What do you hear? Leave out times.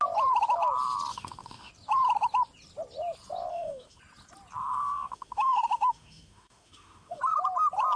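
Local zebra doves (perkutut lokal) cooing: repeated coo phrases made of quick, wavering notes, one after another through the whole stretch, with phrases at different pitches overlapping as more than one bird calls.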